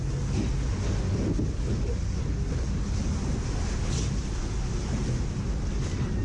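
Loud, steady wind rumble on the microphone of a rider aboard a moving log flume boat, with the rush of the flume's water mixed in.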